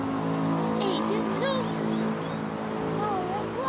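Steady road traffic noise from a highway, with a continuous low engine hum.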